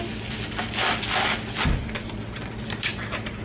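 An eyeshadow palette being slid back into its packaging: rustling and rubbing about half a second in, one thump about one and a half seconds in, then a short click.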